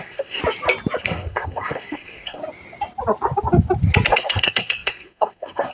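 A flock of hens and roosters clucking and pecking at grain scattered on the ground. About three and a half seconds in, a fast run of about ten sharp clicks, lasting about a second, stands out as the loudest sound.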